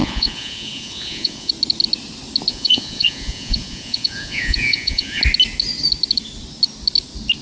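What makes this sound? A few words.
radiation detector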